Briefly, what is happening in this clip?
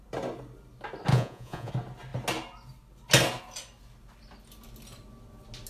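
Intermittent knocks and clatter, some with a short ringing clink, of dishes and an air fryer basket being handled in a kitchen, with quiet gaps between them.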